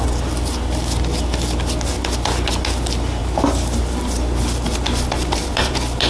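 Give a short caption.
Hands wrapping a ball of masa in corn husks on a wooden cutting board: soft rustling of husk with scattered light taps and clicks, over a steady low hum.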